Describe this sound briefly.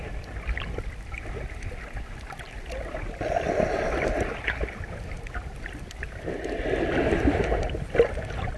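Underwater sound picked up through a chest-mounted GoPro's waterproof housing: a muffled, steady water wash with a low rumble.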